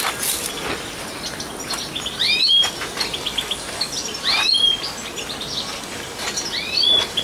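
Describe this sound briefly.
European goldfinches calling.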